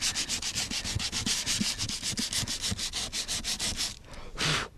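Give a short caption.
Sandpaper rubbed by hand on a camper van's roof in quick back-and-forth strokes, scuffing the surface so the glue for the solar panel mounts will grip.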